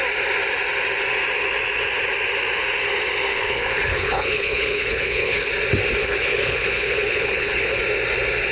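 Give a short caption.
Ranger RCI-2970N2 ten-meter transceiver's receiver giving a loud, steady static hiss through its speaker on channel 34, with the squelch open.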